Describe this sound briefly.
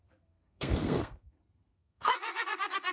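A man laughing loudly in repeated bursts of rapid, chopped 'ha-ha' pulses with short pauses between them.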